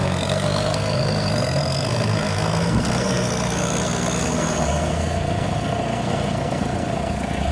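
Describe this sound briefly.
Off-road 4x4 engines running under load in deep mud.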